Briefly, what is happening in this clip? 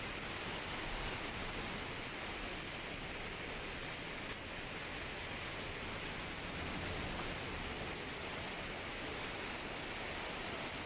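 Steady outdoor ambience: an even rushing hiss, like wind or distant surf, under a constant high-pitched whine.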